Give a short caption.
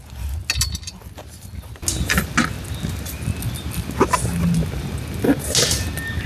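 A Chihuahua–Dachshund mix dog making faint sounds amid a few sharp clicks and taps.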